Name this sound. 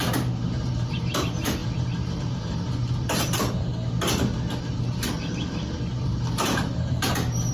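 dart game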